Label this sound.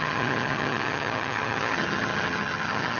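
truck engine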